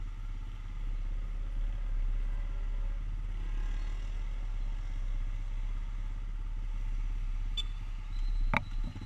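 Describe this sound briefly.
Motorcycle engine idling steadily in traffic, with other motorbikes running close by and a few brief high tones.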